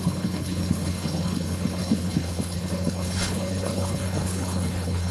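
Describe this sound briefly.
Komatsu PC210 excavator's diesel engine running steadily under load as it tracks through thick mud towing a loaded steel sled.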